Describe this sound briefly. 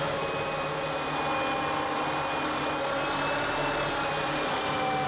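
Cordless power drill driving a 3D-printed gear pump submerged in a bathtub. It runs with a steady high whine in three stretches.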